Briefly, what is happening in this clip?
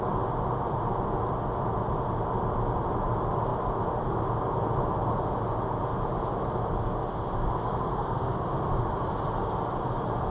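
Steady road and engine noise of a car cruising at motorway speed, heard from inside the cabin: an even low rumble of tyres and engine that stays constant throughout.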